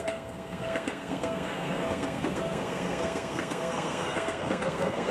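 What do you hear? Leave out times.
Seibu electric commuter train passing through a level crossing, its wheels rumbling and clattering over the rails.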